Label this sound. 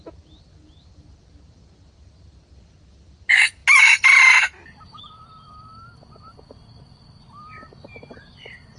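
rooster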